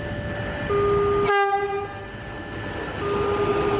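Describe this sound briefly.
Kereta Ukur Ciremai track-recording railcar arriving and rolling past.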